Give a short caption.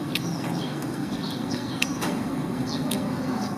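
Small birds chirping repeatedly in short, high, falling notes, over a low steady hum, with a few sharp clicks.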